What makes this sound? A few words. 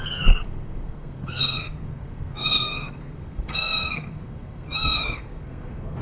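kitten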